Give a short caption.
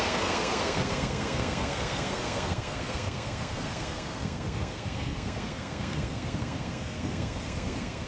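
Ocean surf washing onto the beach, with wind buffeting the camcorder microphone.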